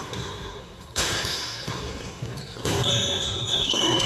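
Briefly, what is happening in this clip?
Doubles badminton rallies in a large sports hall: rackets striking the shuttlecock in sharp, echoing cracks, with shoes squeaking and stepping on the wooden floor. The hits come in irregular runs.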